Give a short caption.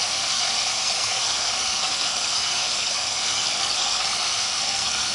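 Condensate water and compressed air blasting steadily out of the open drain valve at the bottom of an Ingersoll Rand air compressor tank and spraying onto concrete, a loud, continuous hiss. Water that has built up over years of the tank going undrained is being forced out. A steady low hum runs underneath.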